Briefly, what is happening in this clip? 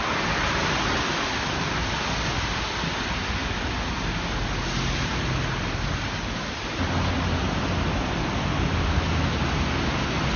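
Steady road-traffic noise with vehicles passing.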